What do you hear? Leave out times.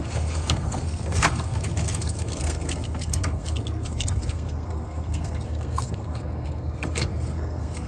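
Water pouring and dripping off a cast net as it is hauled up over an aluminium jon boat.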